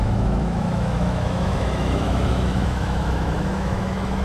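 A motor vehicle's engine running close by on the street, a steady low hum.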